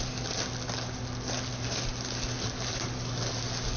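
Plastic packaging crinkling and rustling in irregular bursts as a garment in a clear plastic bag is handled and pulled out, over a steady low hum.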